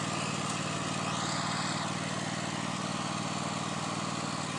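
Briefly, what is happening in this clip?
Husqvarna zero-turn riding mower's engine running steadily as it mows, with small rises and falls in pitch.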